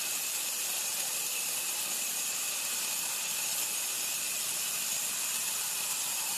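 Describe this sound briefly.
Horizontal band sawmill running, its band blade sawing through a squared timber: a steady, high-pitched hiss with a thin whine in it, unchanging throughout.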